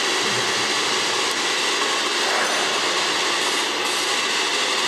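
A steady, loud hiss of noise like static, with no rhythm or breaks.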